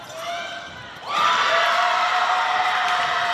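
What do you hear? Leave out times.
Game sounds in a gym during a basketball game: a basketball bouncing on the hardwood floor, with players and spectators shouting.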